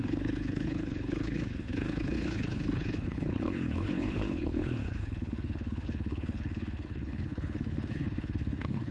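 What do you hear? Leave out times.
ATV engine running on a rocky trail, throttle rising and falling, with clattering and scraping from the quad over the rocks.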